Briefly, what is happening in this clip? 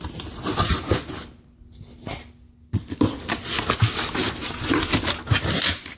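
Utility knife slicing through packing tape on a cardboard box and the cardboard flaps being pulled open: a string of separate short scrapes and rips.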